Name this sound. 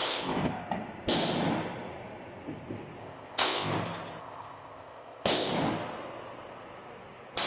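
gunshot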